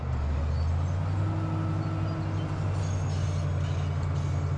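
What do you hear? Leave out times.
Caterpillar D7G crawler bulldozer's diesel engine running hard while the blade pushes rock and earth.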